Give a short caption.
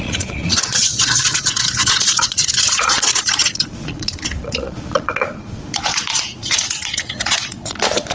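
Plastic biscuit packet crinkling and crackling as it is handled and opened, with biscuits crunching as they are broken up, in several spells of dense small crackles.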